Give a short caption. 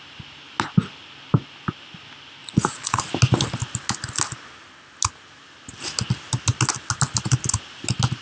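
Typing on a computer keyboard. A few separate key presses come first.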